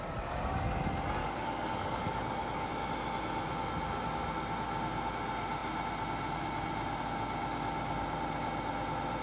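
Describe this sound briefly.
Mack EM7-300 inline-six diesel of a 1993 Mack RD690S dump truck running.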